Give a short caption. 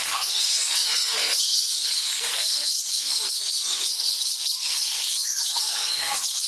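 Dusky lories chattering with rapid high squeaks over the steady rush of a small waterfall, with people's voices mixed in.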